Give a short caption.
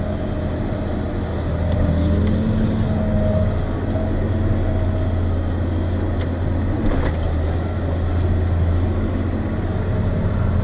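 John Deere 7800 tractor's six-cylinder turbodiesel engine running steadily under way, heard from inside the cab.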